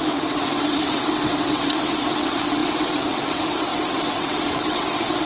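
Steady low hum with an even hiss, unchanging throughout, from a running appliance or room machinery rather than voices.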